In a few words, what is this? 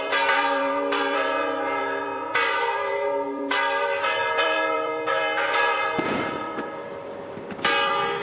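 church bell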